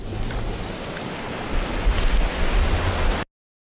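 Rushing water noise like surf or a waterfall, with a deep rumble that swells in the second half, cutting off suddenly about three and a half seconds in.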